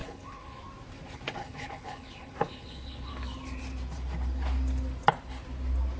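A knife slicing through raw pork belly on a wooden chopping board, the blade knocking sharply on the board a few times, loudest about five seconds in. A low rumble comes in about halfway.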